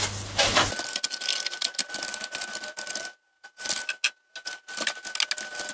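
Scattered light clicks and clinks of metal hand tools being picked up and moved about, irregular and quiet, with a faint steady high-pitched tone starting about a second in.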